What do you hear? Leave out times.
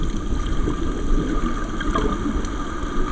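Muffled water sounds picked up by an underwater camera: a steady low sloshing and gurgling with scattered small clicks.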